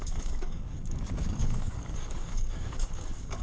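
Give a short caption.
Mountain bike rolling fast over a rocky dirt trail: a constant low rumble of knobbly tyres on dirt and stones, with irregular clattering knocks as the bike rattles over rocks and roots.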